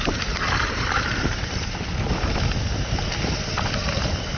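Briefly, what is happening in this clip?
Wind buffeting the microphone over the rumble of mountain bike tyres on a dirt forest trail during a fast descent, with scattered clicks and rattles from the bike over bumps.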